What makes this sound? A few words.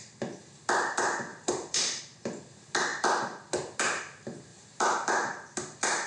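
hand claps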